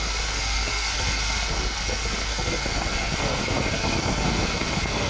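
Steady rush of air, a loud hiss over a rough low rumble, as the Pilatus PC-12's cabin safety valve opens and vents the pressurized cabin at about 6.25 psi differential, the sign that the valve passes its opening test.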